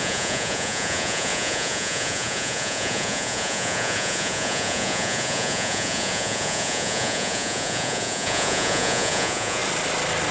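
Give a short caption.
Eurocopter EC135 T2+ helicopter on the ground during start-up, its twin Turbomeca Arrius turboshaft engines running with a steady high turbine whine over a hissing rush as the main rotor turns.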